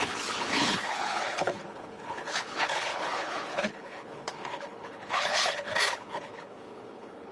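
Cardboard shipping box being opened by hand, with its flaps pulled back and cardboard rubbing and scraping in several bursts and a few sharp knocks. It goes quieter near the end.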